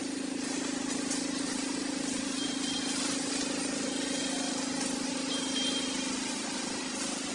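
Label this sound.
hum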